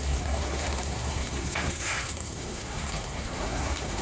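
Food sizzling on a Blackstone flat-top griddle, a steady frying hiss, with a metal spatula scraping a couple of times about two seconds in.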